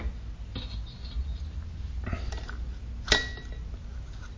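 Steel clutch disc being slid over a clutch alignment tool and seated against an aftermarket flywheel: light scraping and one sharp metallic clink with a brief ring about three seconds in, and a smaller clink near the end, over a low steady hum.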